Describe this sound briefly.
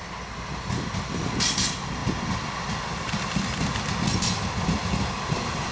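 A slow-moving oversize freight train worked by DD51 diesel-hydraulic locomotives passing, with a low diesel rumble and a steady whine.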